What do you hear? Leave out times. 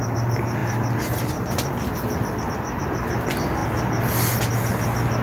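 A cricket chirping in a fast, even, high-pitched pulse, over a steady low hum.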